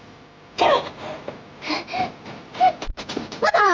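Short grunts and gasps of exertion from a fight, three brief cries about a second apart, then a quick run of sharp knocks and slaps near the end as blows land.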